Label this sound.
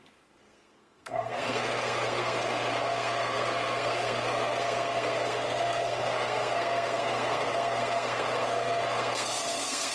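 belt sander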